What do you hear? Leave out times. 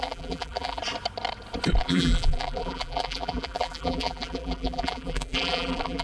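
Police body-camera audio of an officer running on pavement: an irregular string of sharp knocks and rattles from footfalls and jostled duty gear.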